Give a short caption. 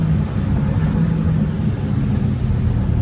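Race car engine heard from inside the cabin, accelerating hard through the gears.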